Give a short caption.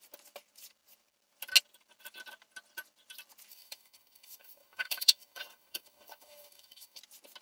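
Masking tape pulled from the roll and torn, with small clicks and scrapes as it is pressed onto the steel bars of a grill grate.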